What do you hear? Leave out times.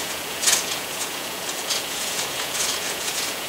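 A slice of sandwich bread being grated into crumbs on a metal box grater: faint, irregular scratching strokes.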